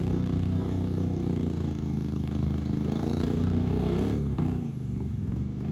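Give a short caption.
ATV engine revving up and easing off over and over as the quad churns through a muddy water hole, its tyres splashing through the mud and water.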